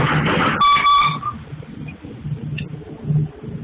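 Noise from a granite tile workshop: a loud burst of noise, then a short, piercing high-pitched tone about a second in, over an uneven low rumble that comes and goes.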